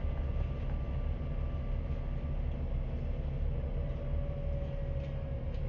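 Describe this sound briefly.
Inside a moving city bus: a steady low engine and road rumble with rattles from the body and fittings.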